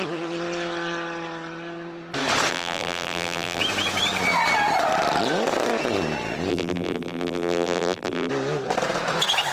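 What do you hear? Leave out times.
Rally cars driven flat out, engines revving hard and dropping back again and again through gear changes, with tyres skidding. The sound jumps abruptly to a different car several times.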